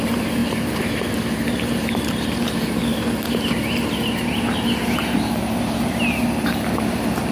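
Birds chirping: short high calls, coming thick and fast about halfway through, with one falling chirp later, over a steady low hum.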